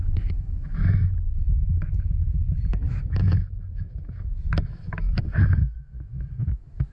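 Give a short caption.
Car on the move: a loud, steady low rumble of road and wind noise, broken by many sharp knocks and clicks.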